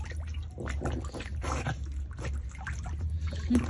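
Irregular splashing and lapping of shallow water as an otter rolls and dips its head in it, with a steady low hum underneath.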